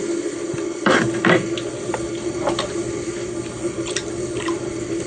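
Electric pottery wheel humming steadily as it spins. A little over half a second in, two short, loud wet squelches of clay-covered hands and tools are heard, followed by a few faint clicks.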